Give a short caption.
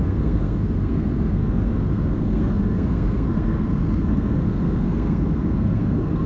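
Cabin noise of a Boeing 737 MAX 8 landing and rolling out on the runway: a steady low rumble from the airframe and engines.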